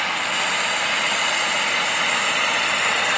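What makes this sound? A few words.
gas torch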